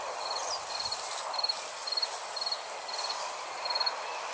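An insect, a cricket or bush-cricket, chirping faintly in short high pulses repeated about every half second, over a steady outdoor hiss.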